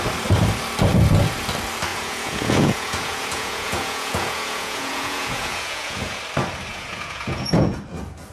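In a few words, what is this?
machine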